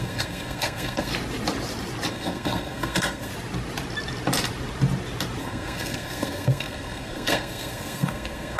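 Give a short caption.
Scattered small clicks and light metal taps from a mini Phillips screwdriver and fingers working the screws that hold the shared CPU and graphics heatsink of a Dell Latitude E6540 laptop.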